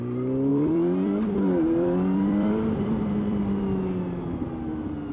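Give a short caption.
Yamaha R6 inline-four engine accelerating hard.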